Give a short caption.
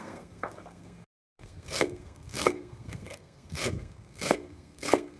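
Large kitchen knife chopping fresh parsley on a thick wooden board.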